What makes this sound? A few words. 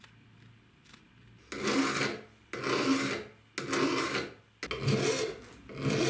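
file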